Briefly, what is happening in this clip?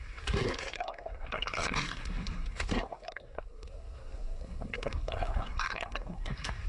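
Seawater sloshing and gurgling around an action camera as it skims along and dips under the ocean surface.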